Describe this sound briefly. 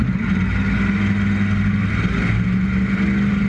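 Roller derby car's engine running hard close to the microphone, its pitch rising and falling as the driver accelerates and backs off around the track.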